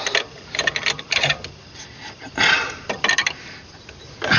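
Scattered clicks and clanks of hand work on an engine's accessory drive as the fan belt is worked back over the pulleys, with a short rush of noise about two and a half seconds in and a louder clatter near the end.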